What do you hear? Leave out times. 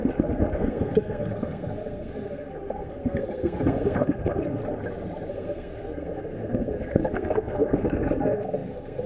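Scuba breathing heard underwater.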